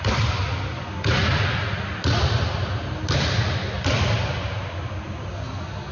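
Basketball dribbled on a hardwood gym floor: five bounces about a second apart, each echoing through the hall, ending about four seconds in.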